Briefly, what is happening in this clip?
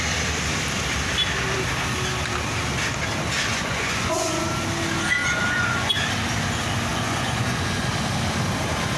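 Heavy diesel construction machinery and road traffic rumbling steadily.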